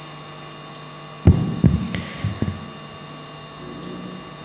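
Steady electrical mains hum, broken about one and a half seconds in by one loud low thump and then a few softer knocks over the next second.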